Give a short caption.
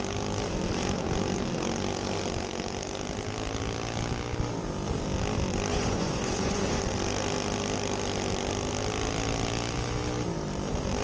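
Onboard sound of a racing go-kart's single-cylinder clone engine under race throttle, its pitch rising and falling again and again as the driver goes on and off the gas through the corners.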